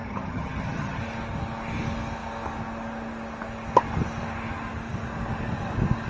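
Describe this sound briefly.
Tennis balls struck by rackets in a rally on an outdoor court: scattered sharp pocks over outdoor background noise.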